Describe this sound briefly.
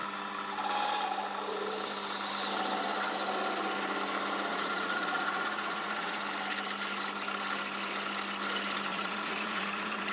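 Small metal lathe running with a steady hum while a 7 mm twist drill is fed into a spinning phosphor bronze bush to enlarge its bore.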